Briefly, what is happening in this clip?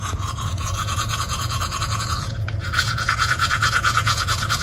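Electric toothbrush buzzing steadily while brushing teeth.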